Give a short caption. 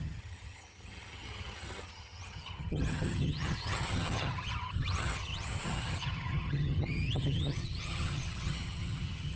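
Brushless 3500 kV motor of a Team Associated Apex2 Hoonitruck RC car on 2S, whining up and down in pitch as the car accelerates and slows, with tyre noise on asphalt. Wind rumbles on the microphone.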